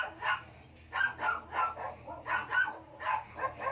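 Young kittens mewing over and over in short, high cries, about three a second.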